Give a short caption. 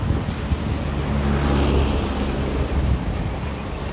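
City road traffic heard from a moving vehicle: engines running and steady road noise.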